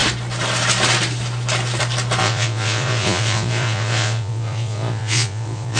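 Food packaging rustling and crinkling as wrapped snack items are rummaged through inside a subscription box. The handling is dense for the first few seconds, then turns sparser with a couple of sharp clicks near the end, over a steady low hum.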